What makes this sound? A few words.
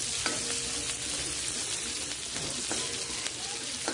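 frying food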